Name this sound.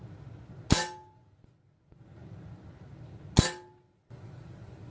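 air rifle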